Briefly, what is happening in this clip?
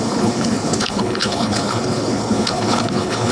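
Camera handling noise.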